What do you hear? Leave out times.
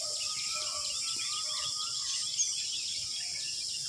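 Pond-side animal chorus.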